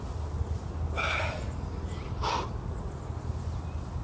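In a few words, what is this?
breathing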